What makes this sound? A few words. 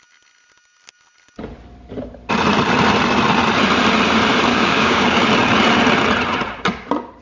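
food processor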